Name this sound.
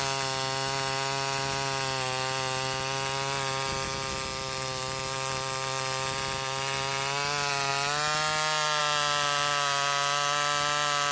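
chainsaw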